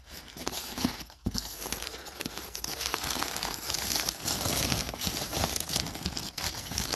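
Brown kraft packing paper crinkling and rustling as hands dig through it and unwrap it, busier and louder from about one and a half seconds in.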